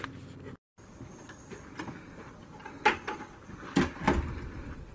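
A few sharp knocks and clicks of flip-flop footsteps on a wooden porch deck. The loudest comes about three seconds in and two more follow close together about a second later, over a faint steady background hiss.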